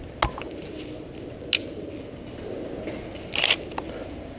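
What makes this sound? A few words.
clicks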